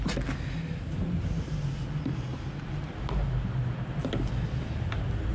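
Scattered sharp clicks and knocks, roughly one a second, as the stock plastic air box cover of a Predator 420cc engine is pried at its tabs to pop it off, over a steady low hum.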